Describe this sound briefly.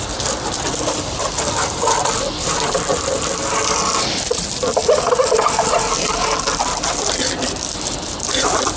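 Water spraying from a hose nozzle and splattering over a motorcycle's bodywork and wheels as it is rinsed, a steady hiss with uneven louder splashes.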